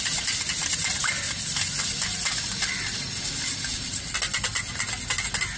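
Wire whisk beating eggs and oil in a stainless steel bowl, its wires clicking and rattling rapidly against the metal. The clicks come thicker and louder for about a second, starting some four seconds in.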